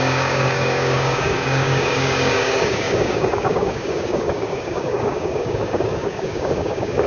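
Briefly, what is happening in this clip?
A passenger boat's engine running with a steady hum over the rush of wind and churning water.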